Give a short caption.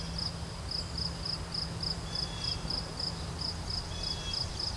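Crickets chirping steadily in an even, high-pitched rhythm.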